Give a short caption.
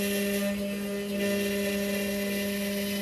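Benchtop CNC mill's spindle running with a steady pitched whine as its small end mill cuts a key shape into a wooden board.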